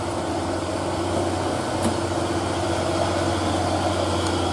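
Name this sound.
truck engine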